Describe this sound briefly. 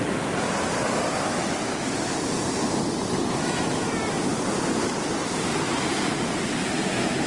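Ocean surf breaking and washing up onto a sandy beach, a steady rush of waves.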